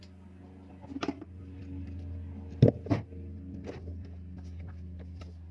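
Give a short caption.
Several sharp clicks and knocks from handling the soldering tools and the plastic parts of a small clip fan.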